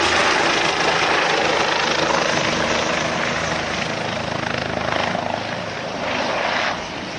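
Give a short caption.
Turbine helicopter hovering and flying low with a long line slung beneath it.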